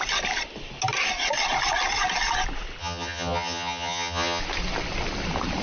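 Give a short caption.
Wire whisk beating a thick, creamy herb sauce in a wooden bowl.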